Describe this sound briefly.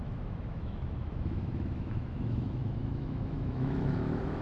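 Steady city road traffic rumble.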